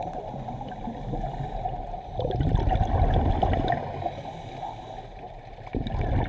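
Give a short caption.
Scuba regulator exhaust bubbles bubbling and gurgling past an underwater camera.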